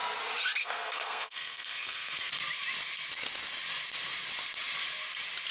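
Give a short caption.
Cordless drill in short bursts, boring pilot holes and driving screws into a hardwood board, its motor pitch rising and falling with each trigger pull.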